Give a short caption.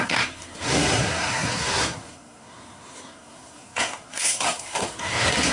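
Clicks and knocks from switching on and handling an AppleColor composite CRT monitor.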